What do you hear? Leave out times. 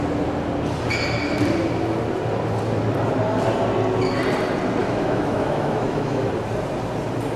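Celluloid table tennis ball pinging off the table and bats: a couple of single bounces early.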